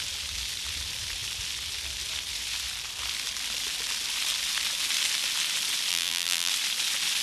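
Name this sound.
fountain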